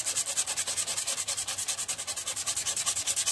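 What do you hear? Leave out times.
120-grit sandpaper rubbed in quick, steady back-and-forth strokes over hardened body filler on a car panel, a dry, scratchy rasp.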